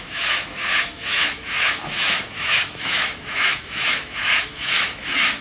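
Wheat grain swishing and rattling in a wooden-framed sieve that two men shake back and forth, in an even rhythm of about two strokes a second. The wheat is being sieved before sowing, to separate clean seed from chaff and clods.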